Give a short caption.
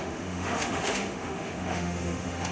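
Hydraulic breaker on an XCMG XE215C excavator hammering rock in two bursts of rapid, even blows.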